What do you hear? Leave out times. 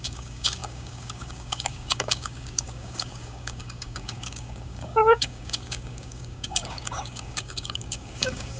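Backyard hens clucking and calling, excited over a treat of dried mealworms.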